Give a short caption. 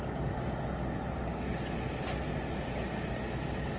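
Fendt 412 tractor's diesel engine running steadily under load while a Claas Rollant 255 round baler works behind it, its pickup and bale chamber turning as it gathers hay windrows into a round bale.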